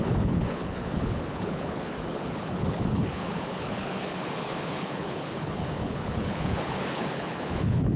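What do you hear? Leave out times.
Wind buffeting the microphone.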